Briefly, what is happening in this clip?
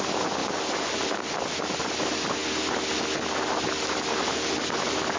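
A boat's motor running at a steady speed while under way, with water rushing along the hull and wind buffeting the microphone.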